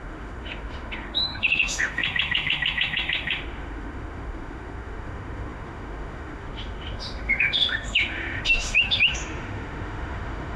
Kiefholzstraße / Mergenthalerring, Berlin - late Nightingale
on my way home I've heard this late Nightingale. The singers in June usually are lone males who couldn't manage to mate.
(SD702, AT BP4025)
Berlin, Germany, 15 June 2019